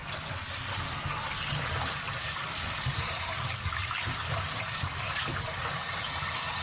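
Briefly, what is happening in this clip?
Tap water pouring steadily into a large aluminium pan while a hand swishes the water around inside.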